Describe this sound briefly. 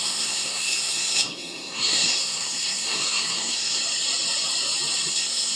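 Hot air rework station blowing a steady hiss of air onto a surface-mount MOSFET to reflow its solder.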